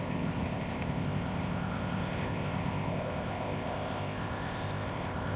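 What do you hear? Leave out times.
Kubota BX2370 compact tractor's three-cylinder diesel engine running steadily while working its front loader on gravel. The engine note shifts up and down a few times.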